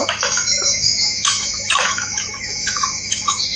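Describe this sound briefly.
Eating noodle soup with meatballs: wet slurping of broth and noodles.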